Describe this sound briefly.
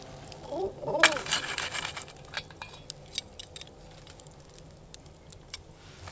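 Wood campfire crackling, with scattered sharp pops from the burning logs.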